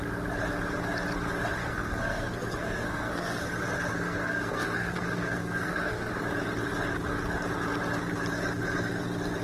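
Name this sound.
fishing reel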